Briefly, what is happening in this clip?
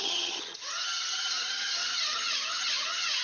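Handheld electric planer running and shaving a wooden stair handrail, its motor whine dipping in pitch again and again as each pass bites into the wood.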